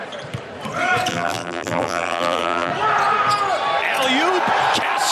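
Basketball being dribbled on a hardwood court during live play in an arena, with voices from the players and crowd around it.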